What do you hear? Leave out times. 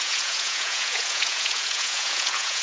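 A dense mass of maggots squirming and crawling over one another close to the microphone: a steady, fine crackle of many tiny clicks.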